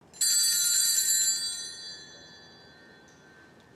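A small high-pitched bell struck once, ringing out and fading away over about two seconds, signalling the start of Mass.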